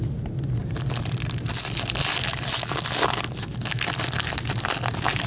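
Foil trading-card pack wrapper crinkling as it is torn open and pulled off the cards by gloved hands, starting about a second in.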